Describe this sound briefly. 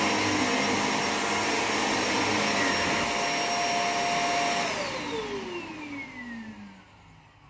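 Shark NV600 Lift-Away upright vacuum cleaner running on carpet with its brushroll spinning, a steady motor rush with a constant whine.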